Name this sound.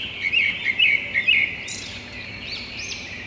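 bird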